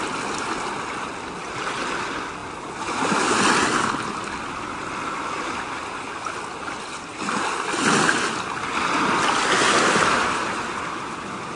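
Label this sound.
waves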